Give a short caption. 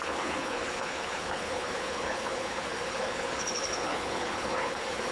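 A steady background hiss with a constant low hum.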